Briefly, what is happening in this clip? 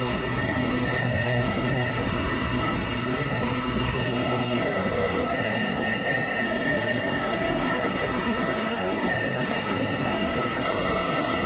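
Loud, steady cabin noise of a military transport rotorcraft in flight: a rushing engine and rotor roar with several constant whining tones from the turbines and gearbox.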